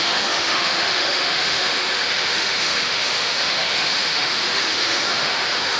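Water running steadily from an RO water purifier's faucet into a plastic cup, a continuous splashing hiss.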